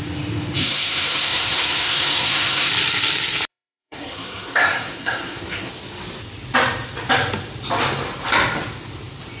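Hot oil sizzling in an aluminium kadai with browned onions: a loud sizzle starts suddenly about half a second in and runs for about three seconds. After a short break, quieter frying follows, with a few scraping and clicking strokes of stirring.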